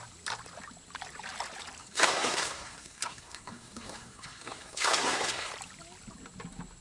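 Water splashing and sloshing as hands scoop through shallow water while fishing by hand, in two splashes about three seconds apart. Between them there is fainter trickling and dripping.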